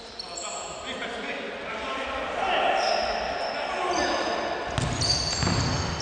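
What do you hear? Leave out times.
Indoor futsal match in a large sports hall: players' indistinct shouts and calls to each other, with the ball thudding as it is kicked and bounced on the hard floor, all echoing in the hall.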